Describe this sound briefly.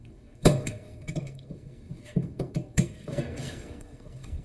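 Scattered sharp metallic clicks and clinks of a blade prying at the plastic spline on a Speed Queen washer's spindle hub.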